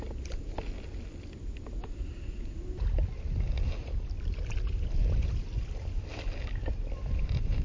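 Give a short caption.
Canoe being paddled.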